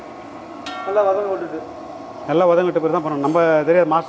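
A metal ladle knocks once against an aluminium cooking pot about a second in, giving a short metallic ring, under a man's voice that grows louder in the second half.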